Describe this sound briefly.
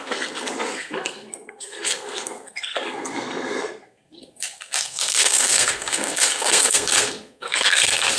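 Clear plastic wrapping crinkling and crackling as it is worked off a graphics card by gloved hands.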